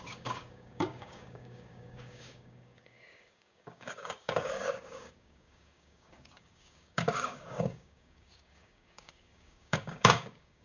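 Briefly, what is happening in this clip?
Kitchen handling sounds.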